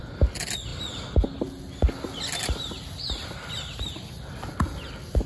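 About six dull low thumps at irregular intervals, the loudest two in the first half. Faint high bird chirps sound in the background around the middle.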